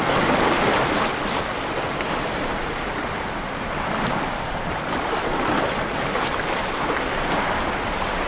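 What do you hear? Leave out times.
Ocean surf washing onto a beach.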